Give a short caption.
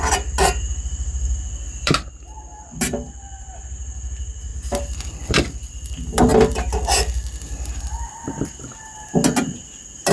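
A metal spoon clinks and knocks against a steel cooking pot in scattered, irregular strikes while lifting boiled bitter gourds out. A steady high insect chirring runs behind.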